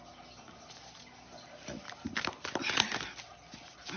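Tarot cards being handled: after about two seconds of quiet room tone, a run of short clicks and rustles as a card is laid down and the deck is worked.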